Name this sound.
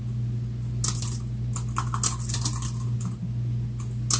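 computer keyboard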